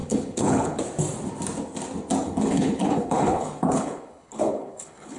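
Cardboard shipping box being cut open: the plastic strapping and tape are cut and the cardboard flaps pulled apart, an irregular run of sharp clicks, scrapes and tearing sounds.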